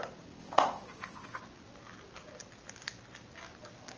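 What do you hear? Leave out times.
Spoon stabbing through the inner seal of a plastic mayonnaise jar.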